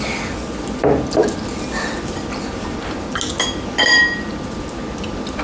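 Tableware clattering during a meal: two dull knocks about a second in, then a few ringing clinks of metal cutlery against ceramic dishes about three and a half to four seconds in.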